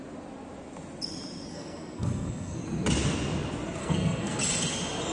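Badminton doubles rally on a wooden court: sharp racket strikes on the shuttlecock, with players' shoes squeaking and thudding on the floor. It is quiet at first and grows busier about one and a half seconds in.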